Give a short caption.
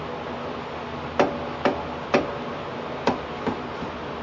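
Soft-faced mallet tapping a Brembo brake caliper during a brake bleed.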